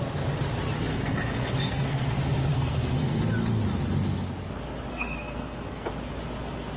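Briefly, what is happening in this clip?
V8 muscle cars driving past one after another, engines running and revving.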